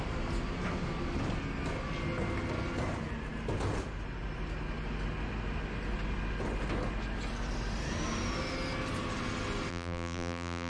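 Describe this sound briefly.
Refuse collection lorry's engine running steadily.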